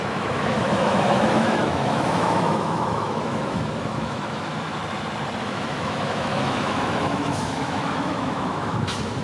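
Steady engine noise of a large road vehicle such as a truck or bus, swelling about half a second in and then holding steady, with two brief sharp clicks near the end.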